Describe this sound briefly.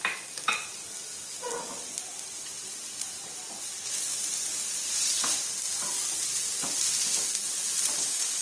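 Chopped onions, capsicum and green chillies sizzling in hot oil in a nonstick frying pan, being sautéed and stirred with a spatula, with a few knocks and scrapes against the pan.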